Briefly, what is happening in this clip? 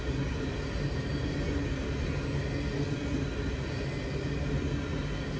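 Empty coal hopper cars rolling past steadily, the continuous noise of their wheels on the rails.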